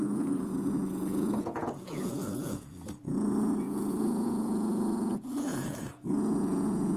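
Black-and-tan dog growling at close range in several long, steady growls with short breaks for breath between them. It is a warning growl at a camera held up to her face.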